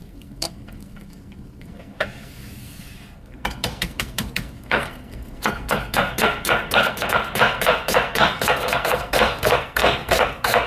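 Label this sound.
kitchen knife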